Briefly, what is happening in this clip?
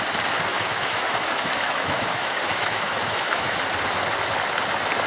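Garden fountain's water jets falling into a stone basin, with steady splashing.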